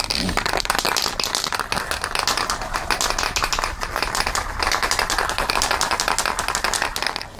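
Aerosol can of Army Painter white primer being shaken hard: the mixing ball rattles inside in a fast, continuous run of clicks, mixing the primer before spraying.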